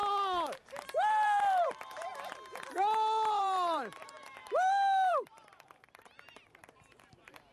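A spectator cheering a goal in a soccer match: four long, high-pitched shouts of about a second each, in quick succession, followed near the end by quieter background crowd noise.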